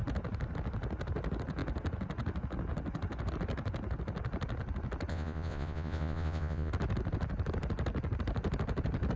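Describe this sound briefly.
Road and wind noise of a car travelling at speed, heard from inside the car: a loud, steady rumble with dense rapid crackling all through it.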